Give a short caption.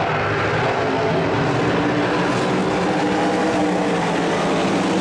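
A field of winged sprint cars racing on a dirt oval, several methanol-burning V8 engines running hard together without a break. Their pitch rises and falls as the cars go through the turns.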